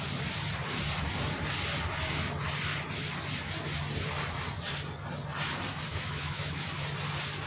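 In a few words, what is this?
blackboard eraser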